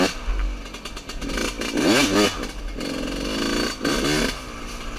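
A Yamaha YZ125's 125 cc single-cylinder two-stroke engine revving as the dirt bike pulls away, its pitch sweeping up and down with a sharp rise about two seconds in and a steadier run after that.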